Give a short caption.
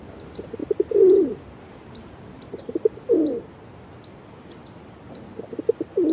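Feral rock pigeons cooing.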